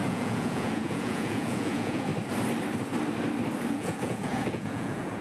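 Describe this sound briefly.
Red-and-white Meitetsu express train passing through the station at speed without stopping: a loud, steady rumble of wheels on rail.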